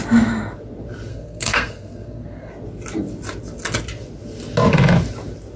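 Kitchen scissors snipping through the heads, fins and tails of small roach: several separate short cuts, the sharpest about a second in.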